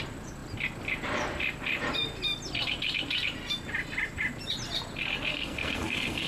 Wyspa Sobieszewska, Gdańsk, Poland - Most i peak 2
Dźwięki mostu i ptaków. rec Rafał Kołacki